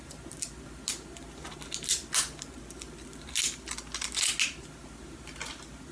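Plastic wrap crinkling and tearing in short, sharp bursts as it is peeled off a small snuff tin.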